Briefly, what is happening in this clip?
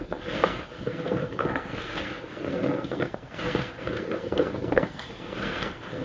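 Cubed potatoes coated in oil and seasoning being tossed by gloved hands in a plastic bowl.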